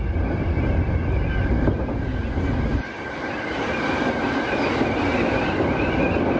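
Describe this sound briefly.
E231-series electric train running on the Joban Line, heard from inside the driver's cab.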